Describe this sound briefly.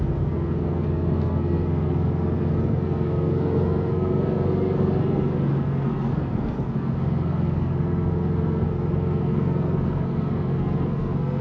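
Turbocharged Scion FR-S's 2.0-litre flat-four engine running under steady cruise, heard from inside the cabin together with road noise. The engine note shifts a little in pitch now and then as the speed changes.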